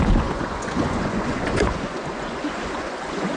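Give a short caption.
River water rushing steadily past.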